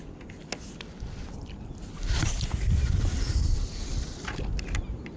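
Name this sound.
fishing reel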